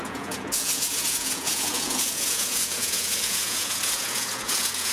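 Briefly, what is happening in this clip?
Steady crackling hiss with many small clicks from the smoker, as foil-wrapped picanha is handled on the hot grate over glowing coals.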